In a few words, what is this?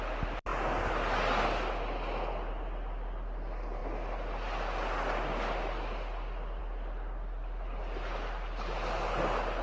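sea waves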